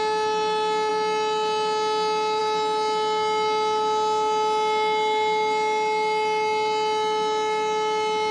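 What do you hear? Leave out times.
A Siemens-Schuckert E57 civil-defence siren is running at full speed. It holds a loud, steady tone that neither rises nor falls.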